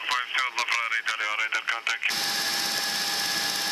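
A thin, radio-quality voice for the first two seconds, with the background cut away while it transmits. Then the steady flight-deck noise of the climbing Boeing E-3 Sentry returns: an even rush of air and engines with a fixed hum tone running through it.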